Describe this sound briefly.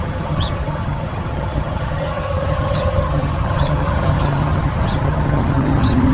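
Outdoor background of road traffic: a steady low rumble.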